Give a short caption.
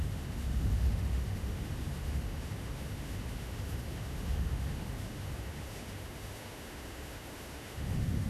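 Heavy rain falling steadily with rolling thunder.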